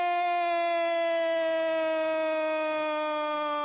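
A football commentator's long held goal shout: one loud sustained note on a single breath, sinking slightly in pitch before it cuts off.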